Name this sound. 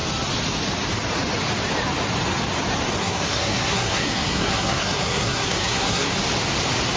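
creek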